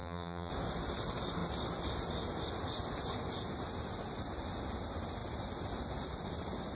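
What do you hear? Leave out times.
Steady, high-pitched chorus of insects buzzing without a break.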